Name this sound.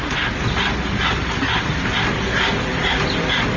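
panting breath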